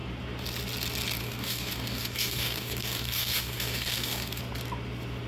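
Thin clear plastic packaging bag crinkling as hands open it and pull out a small power adapter. It starts about half a second in, is loudest in the middle, and dies away shortly before the end.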